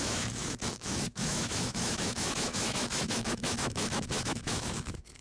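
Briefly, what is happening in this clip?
Hook-and-loop (Velcro) straps ripped apart right against a microphone: loud, scratchy, crackling tearing in quick strokes.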